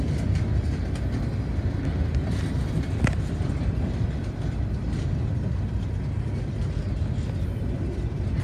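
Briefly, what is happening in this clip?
Freight train's gondola cars rolling past: a steady low rumble of steel wheels on rail.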